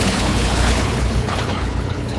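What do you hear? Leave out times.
Concrete building being demolished: a dense rushing clatter of breaking concrete and falling rubble over the low hum of a heavy diesel machine.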